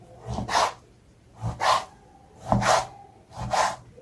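Large kitchen knife slicing raw boneless chicken into thin strips on a wooden cutting board: a short stroke about once a second, four in all, then a sharper knock of the blade on the board near the end.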